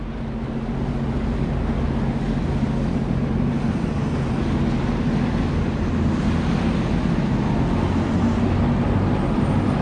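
Sea-Doo GTX 170 personal watercraft engine running steadily at low revs, a constant low hum, over the continuous rush of fast river water, growing slightly louder through the clip.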